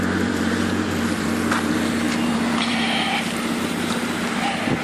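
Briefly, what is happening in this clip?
Electric RC helicopter spooling up.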